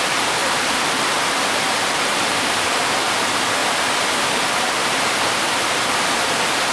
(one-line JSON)
{"title": "得子口溪, Jiaoxi Township, Yilan County - Waterfalls and stream", "date": "2016-12-07 11:27:00", "description": "Waterfalls and stream\nZoom H2n MS+ XY", "latitude": "24.83", "longitude": "121.75", "altitude": "145", "timezone": "GMT+1"}